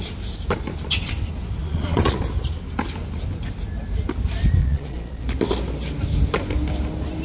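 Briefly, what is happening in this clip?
A frontón a mano rally: a hard handball smacked by bare hands and rebounding off the concrete walls and floor, giving sharp smacks at irregular intervals.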